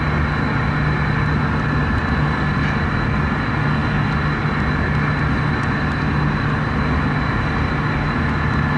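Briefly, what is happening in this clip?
HO scale model diesel locomotive running steadily, its sound decoder giving a diesel engine rumble with a constant high whine.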